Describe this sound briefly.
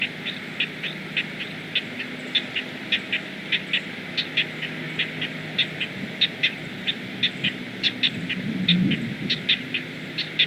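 Great blue heron chicks begging in the nest.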